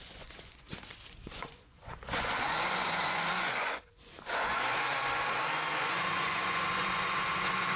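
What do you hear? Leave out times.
STIHL MSA 160 C battery chainsaw, electric motor and chain running in three bursts.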